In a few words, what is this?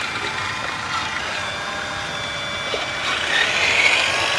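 RC wheel loader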